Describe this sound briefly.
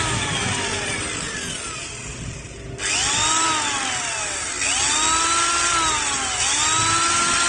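Bull BL8954 angle grinder motor switched on and off repeatedly, its whine rising as it spins up and falling as it coasts down each time.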